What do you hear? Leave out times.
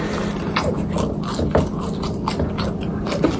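Close-miked mouth sounds of a person chewing and biting fried chicken sandwich and french fries: irregular wet smacks and clicks of chewing, with bites in between.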